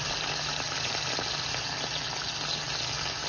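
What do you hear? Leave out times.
Oil sizzling in a frying pan, first under whole milkfish (bangus).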